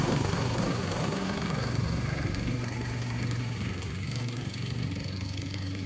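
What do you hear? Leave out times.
Husqvarna walk-behind lawn mower's gasoline engine running at a steady speed as the radio-controlled mower cuts grass.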